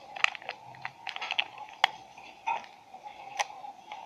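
Irregular crackles and clicks as the paper seal is peeled off a Kinder Joy toy capsule and the plastic capsule and wrapped toy inside are handled, over a faint steady hum.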